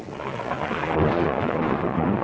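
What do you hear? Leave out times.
Thunder: a loud peal that dies away slowly into a rumble.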